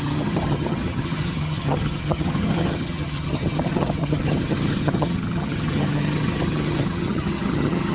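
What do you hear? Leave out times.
Custom cruiser motorcycle with twin exhausts riding at a steady cruising speed, its engine running with a steady deep exhaust note.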